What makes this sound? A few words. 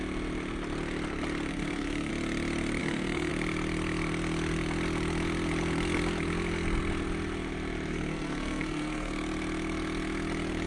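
motorcycle engine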